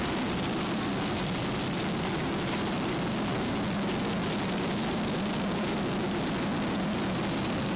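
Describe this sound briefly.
Loud, steady rushing noise of a moving passenger train heard from beside the carriage, with wind buffeting the microphone.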